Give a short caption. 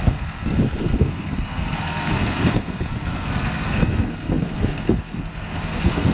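Case 580 Super M backhoe's 3.9-litre four-cylinder turbo diesel engine running, its level rising and falling.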